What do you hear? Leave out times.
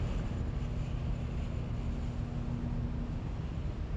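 Steady low outdoor rumble.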